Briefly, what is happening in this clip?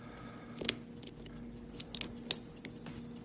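Lock pick clicking and scraping against the pins inside an Albert Lebel challenge lock cylinder, held under a tension wrench while the pin stacks are tested one by one.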